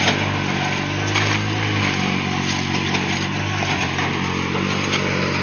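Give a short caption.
Petrol-engined three-wheeled cargo cart driving slowly over rough orchard ground, its engine running steadily under load, with a few sharp knocks and clatters.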